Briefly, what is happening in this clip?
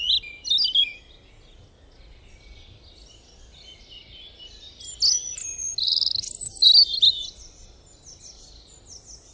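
Small birds chirping in short bursts.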